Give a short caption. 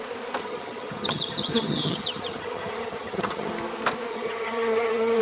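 Swarm of honeybees buzzing around an open hive as a package is installed: a steady hum that swells louder at times, with a few light knocks.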